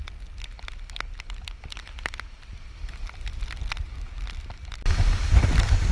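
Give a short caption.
Typhoon wind buffeting the microphone with a low rumble and a crackling patter of rain.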